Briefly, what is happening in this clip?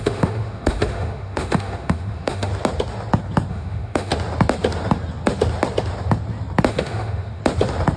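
Aerial fireworks shells launching and bursting in quick succession.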